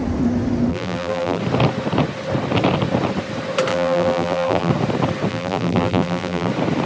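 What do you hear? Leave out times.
Short hissing bursts from an aerosol can of Blaster PB penetrating oil sprayed onto a condenser fan motor shaft. Hand contact with the blade and hub adds light knocks, over a steady mechanical hum and wind on the microphone.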